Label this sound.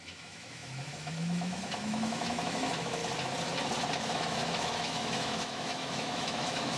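lathe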